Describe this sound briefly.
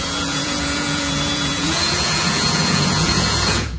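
Cordless drill boring a pilot hole for a blind bracket screw.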